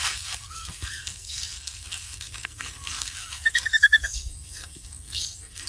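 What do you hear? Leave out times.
Baby monkey chewing food, with soft crunching and crackling clicks.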